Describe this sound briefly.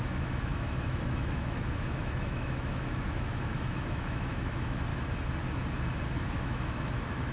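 Steady low rumble of fire engines running at a building fire, with a constant engine hum underneath.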